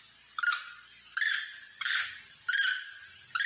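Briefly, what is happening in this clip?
Long-tailed macaque calling to its troop: about twenty short, sharp calls.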